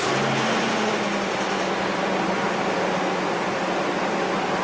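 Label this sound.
vehicle engine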